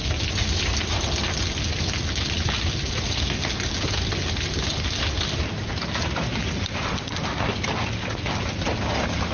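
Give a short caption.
Hail pelting down hard, a dense patter of many small icy ticks striking the ground and walkway.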